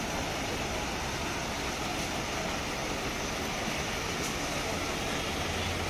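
Steady low rumble of idling bus diesel engines, with an even hiss over it.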